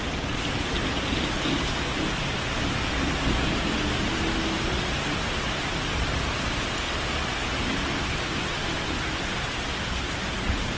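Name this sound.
water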